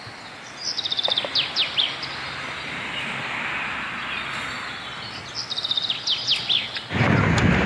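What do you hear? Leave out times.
Birds chirping in two short bursts of quick falling notes over a quiet outdoor background.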